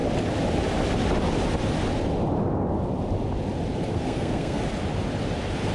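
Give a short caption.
Whitewater rapids rushing.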